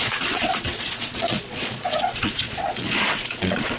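Seven-week-old puppies whimpering and yipping in short, high cries, about five of them, over sharp clicks and scratching.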